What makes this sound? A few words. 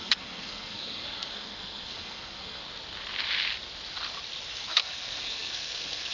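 fountain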